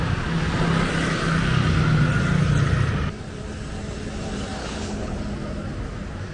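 Street traffic: a motor vehicle's engine running close by. About three seconds in it drops suddenly to a lower, steady traffic hum.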